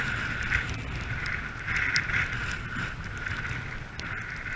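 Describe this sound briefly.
Dog sled pulled by two dogs, sliding over snow: a steady hiss from the runners over a low rumble, with scattered small ticks.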